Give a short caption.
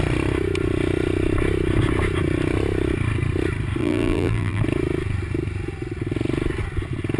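Kawasaki KLX110 pit bike's small four-stroke single-cylinder engine running under throttle while being ridden, heard close up from the rider's seat, its pitch rising and falling as the throttle is opened and eased off.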